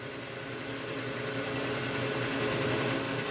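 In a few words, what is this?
lathe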